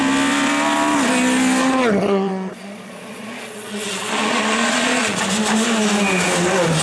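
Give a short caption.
Rally car engine revving hard on full throttle, its pitch climbing and dropping back again and again as it shifts up through the gears. Several passes are cut together, so the sound changes abruptly a few times.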